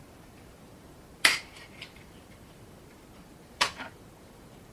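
Two short, sharp clicks about two seconds apart, each followed by a smaller tick, over faint room tone.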